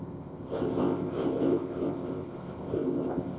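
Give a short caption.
Cabin running noise of a JR West 271 series limited express train at speed.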